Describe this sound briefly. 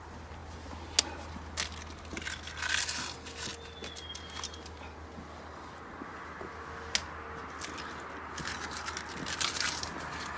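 Eggs being cracked against the rims of steel pots and dropped in with their shells, giving scattered sharp knocks.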